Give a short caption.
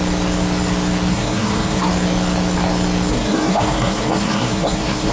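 Bald eaglet giving short, high peeps at irregular intervals, about a dozen of them, begging while it is fed. Under them runs a steady electrical hum in the nest camera's audio.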